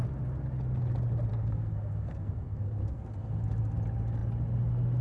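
Engine of a moving vehicle, heard from inside the cab with road noise, droning steadily; its pitch sags a little in the middle and rises again near the end.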